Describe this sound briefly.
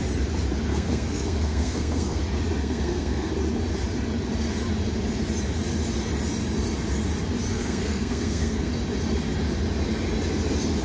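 Crossing bell ringing steadily.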